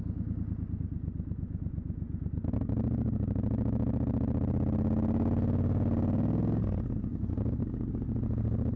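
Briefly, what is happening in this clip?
Triumph Scrambler 1200 XC's 1200 cc parallel-twin engine running at low revs while the bike creeps through slow traffic.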